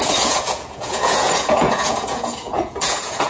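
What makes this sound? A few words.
dishes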